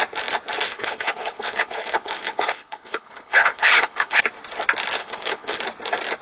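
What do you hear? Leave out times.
Hand-cranked canning seamer rolling tin lids shut onto glass jars: a rapid, continuous scraping and clicking as the roller is worked round each lid, with a few louder clunks along the way.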